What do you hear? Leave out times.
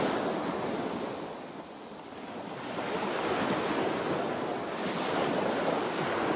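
Sea waves washing in.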